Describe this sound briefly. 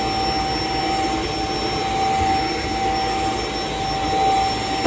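Stick vacuum running steadily as its powered floor head is pushed over rug and carpet. A constant motor whine sits over the rushing of air and the brush.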